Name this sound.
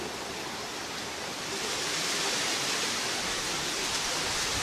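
ambient noise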